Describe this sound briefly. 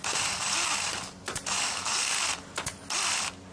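Handling noise as a wooden ramp on pallets and a wheeled trolley are moved and set up: short patches of scraping and rustling with sharp clicks and knocks, each cutting in and out abruptly, over a faint low hum.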